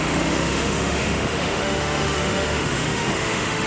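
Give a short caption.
Freight train of loaded ballast hopper wagons rolling past at street level with motorcycle and car traffic alongside.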